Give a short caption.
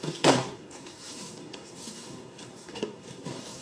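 A cardboard shipping carton being opened by hand.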